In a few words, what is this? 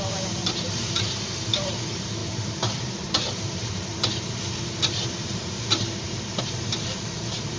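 stir-fry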